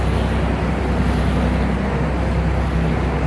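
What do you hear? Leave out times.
Wooden boat under way at sea: a steady low engine drone with water rushing along the hull and wind on the microphone.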